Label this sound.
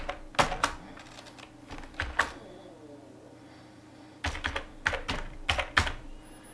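keyboard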